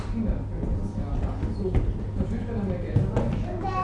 cologne, ubierring, cafe bude - cologne, ubierring, caffe bar 02
gespräche und kaffeemaschine am nachmittag
soundmap nrw
project: social ambiences/ listen to the people - in & outdoor nearfield recordings
south, ubierring, caffe bar, 15 June 2008, ~12:00